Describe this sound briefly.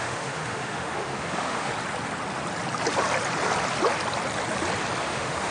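Soft ocean waves washing onto a beach.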